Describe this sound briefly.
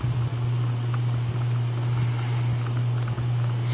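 A steady low hum over a faint background hiss.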